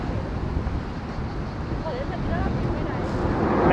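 Wind buffeting the microphone: a steady, low rumbling noise, with a brief faint voice about two seconds in.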